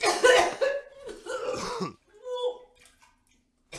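A man coughing harshly, with a strained vocal sound that drops in pitch about two seconds in, then a short fainter vocal sound.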